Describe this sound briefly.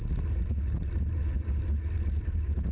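Loud, steady wind buffeting on a stem-mounted action camera's microphone as a road bike descends at high speed, heard as a deep, continuous rumble.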